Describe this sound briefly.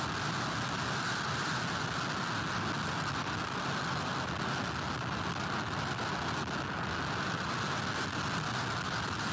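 Steady, unbroken roar of storm wind and heavy surf during Hurricane Florence, holding at one level throughout.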